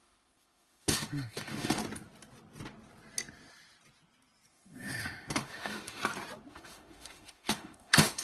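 Hands handling a partly dismantled Ryobi 18-volt cordless circular saw: its plastic housing and metal parts clatter, click and knock against each other and the workbench in three short bursts, the sharpest clicks near the end.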